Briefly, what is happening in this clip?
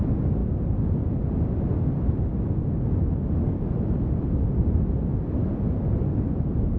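Wind buffeting the microphone: a loud, steady low rumble with no distinct events.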